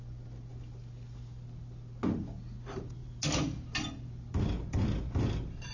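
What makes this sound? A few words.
spare tyre carrier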